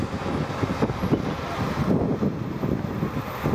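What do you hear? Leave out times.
Dense road traffic: cars, taxis and buses moving along a busy multi-lane city road, a steady mix of engines and tyres.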